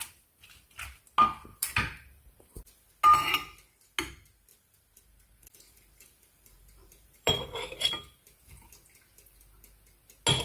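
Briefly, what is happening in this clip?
Kitchenware being handled: a spoon clinking against a glass baking dish and glass jars, in many short separate knocks and clinks with quiet gaps between them.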